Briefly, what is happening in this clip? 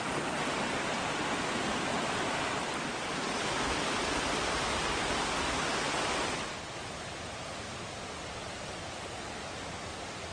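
Creek water rushing over rocks in a narrow gorge, a steady rush with no pitch.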